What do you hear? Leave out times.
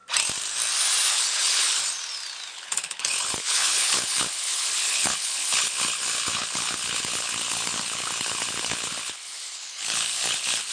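TOTAL TH115326 1500 W SDS-plus rotary hammer chiselling into a masonry block.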